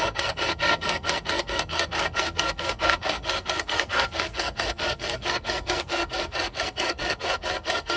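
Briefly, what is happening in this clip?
P-SB11 spirit box sweeping through radio stations.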